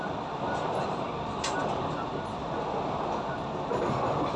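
Kawasaki Sifang C151A metro train heard from inside the car as it runs out of a station: a steady rumble of wheels and running gear. There is one sharp click about one and a half seconds in, and the noise grows louder near the end.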